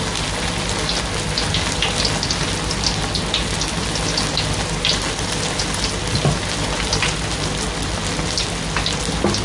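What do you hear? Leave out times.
Stuffed qatayef pancakes shallow-frying in hot oil in a pan.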